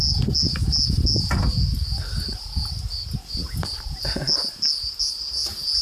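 An insect chirping in a high, even pulse about three times a second, over a low rumbling noise that is strongest in the first half and then fades. A few sharp clicks cut through.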